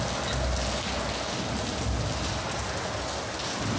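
Steady rushing noise of motorway traffic on an autobahn bridge, heard from underneath, with deeper rumbles about half a second in and again around two seconds.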